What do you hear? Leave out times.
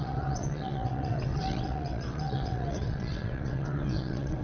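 Birds chirping.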